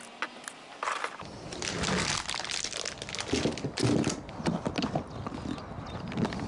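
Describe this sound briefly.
Plastic plant pots and seed trays being handled.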